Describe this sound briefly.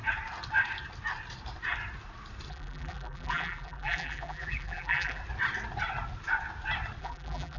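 A dog barking repeatedly in short runs of several barks, with pauses between runs, over a steady low background rumble.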